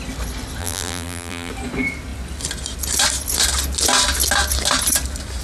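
A curved iron blade scraping the scales off a whole rohu fish, in a quick run of about ten sharp rasping strokes starting about two and a half seconds in.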